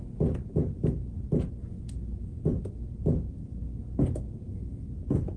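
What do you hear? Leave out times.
Palette knife pressing and dabbing thick oil paint onto a stretched canvas.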